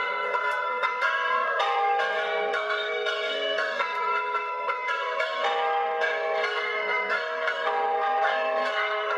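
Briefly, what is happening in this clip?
A set of bronze church bells in a belfry chimed by hand: a ringer pulls ropes tied to the clappers so they strike the hanging bells. The strikes come in a fast, continuous pattern, each overlapping the ringing of the last.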